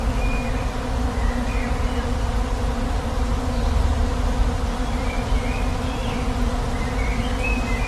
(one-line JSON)
{"title": "Königsheide, Berlin, Deutschland - humming trees", "date": "2020-06-27 15:45:00", "description": "intense and amazing humming in the trees, probably caused by bees, must be thousands, couldn't see them though.\n(Sony PCM D50, Primo EM172)", "latitude": "52.45", "longitude": "13.49", "altitude": "37", "timezone": "Europe/Berlin"}